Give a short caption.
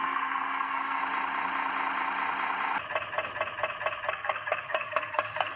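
RC truck's simulated diesel engine sound from its onboard sound unit, running steadily.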